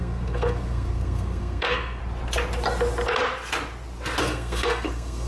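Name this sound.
sheet-metal brake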